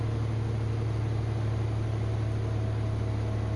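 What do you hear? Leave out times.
A city bus's Cummins ISL9 diesel engine running steadily, heard from inside the passenger cabin.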